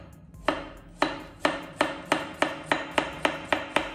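Chef's knife slicing a carrot into thin flower-shaped rounds, each stroke knocking sharply on a plastic cutting board. The chops speed up from about one and a half to about four a second.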